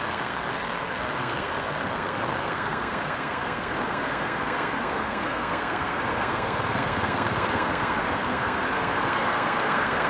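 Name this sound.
road traffic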